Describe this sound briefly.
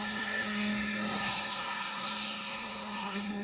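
Concrete mixer pump running steadily: a constant machine hum with a strong deep tone and higher steady overtones.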